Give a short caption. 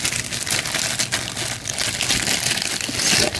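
Thin clear plastic accessory bag crinkling and tearing as it is handled and pulled open by hand.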